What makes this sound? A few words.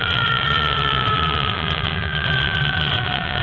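fire engine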